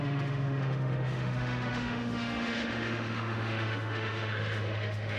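Hawker Hurricane Mk I's Rolls-Royce Merlin V12 engine and propeller running hard as the fighter flies by. The loud, steady engine note drops in pitch about two and a half seconds in.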